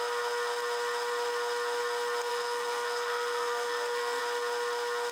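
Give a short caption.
A 12-inch Atlas metal lathe running with a steady, even whine as its chuck spins a small workpiece.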